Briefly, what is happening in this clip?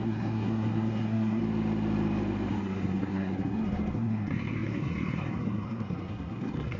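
Compact diesel farm tractor engine running while driving.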